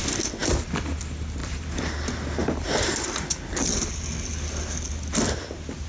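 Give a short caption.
Small plastic fidget toys being handled: a scattered series of sharp clicks and light rattles, about eight in all, over a faint low hum.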